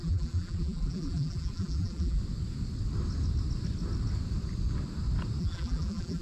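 Insects chirping in short, high trills about once a second, over a steady low rumble.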